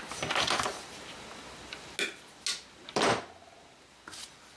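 Handling noise at a work table: three sharp clicks within about a second, midway, then two faint ticks near the end, as small tools and tiny parts are picked up and set down.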